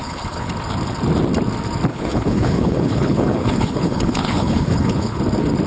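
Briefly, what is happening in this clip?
Wind buffeting the microphone of a bicycle's handlebar-mounted camera, mixed with road rumble from the ride.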